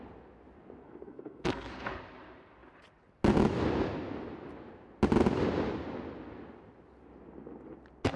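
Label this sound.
fireworks cake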